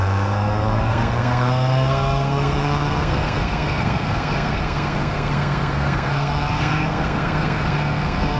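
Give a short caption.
Onboard sound of a 100cc two-stroke kart engine running hard, its buzzing note steady at high revs.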